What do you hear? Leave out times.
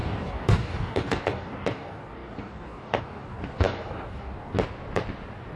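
Aerial fireworks display heard from a few hundred yards away.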